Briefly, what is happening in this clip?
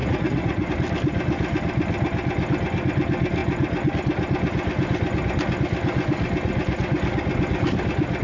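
Small engine of a motorized outrigger boat running steadily, with a fast, even firing pulse.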